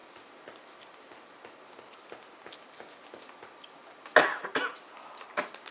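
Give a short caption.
Trading cards being handled on playmats: light ticks and slides of cards.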